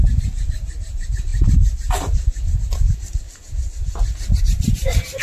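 Uneven low rumble and rubbing noise on the microphone, rising and falling in gusts, with a few faint clicks.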